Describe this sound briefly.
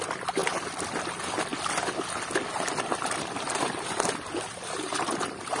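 Muddy water splashing and sloshing as a hand scrubs a mud-caked plastic toy truck in it, in quick irregular splashes.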